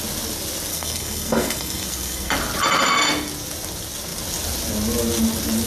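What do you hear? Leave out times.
Köfte patties sizzling on a charcoal grill, a steady hiss.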